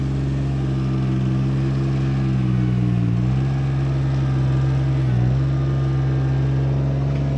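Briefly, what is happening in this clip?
Compact John Deere tractor's diesel engine running steadily under work.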